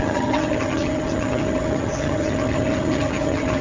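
Steady background hum with a faint pitched tone running through it, the lower of two tones fading out about three seconds in, and faint scratching of a felt-tip marker writing on paper.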